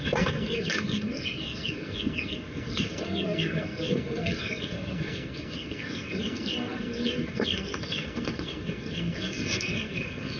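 Chickens clucking and birds chirping, with many quick falling chirps throughout. Two sharp knocks stand out about half a second and half a second in.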